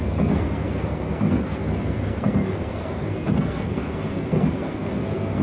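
Tram running, heard from inside the car: a steady low hum from the traction motors over the rumble of the wheels on the rails, with irregular low knocks about once a second.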